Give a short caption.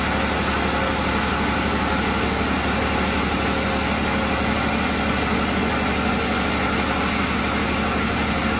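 Vertical band sawmill running with a steady mechanical drone as its blade saws lengthwise through a large burl log.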